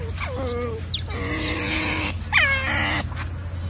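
Otters' begging calls: several short, high chirps that fall in pitch, then a louder falling squeal about two and a half seconds in.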